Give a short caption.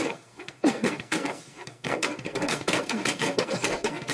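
Rapid, irregular tapping and rattling on a glass door and its plastic cat flap, from a cat on the other side pawing at them.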